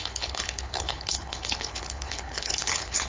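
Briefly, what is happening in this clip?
Foil wrapper of a 2021 Bowman Chrome trading card pack crinkling and tearing in the hands as the pack is opened.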